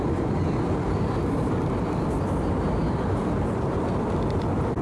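Steady, deep rushing cabin noise of an airliner in flight: engine and airflow noise heard from inside the cabin.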